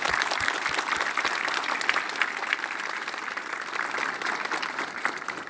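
A group of people clapping and applauding, dense and steady, easing off slightly toward the end.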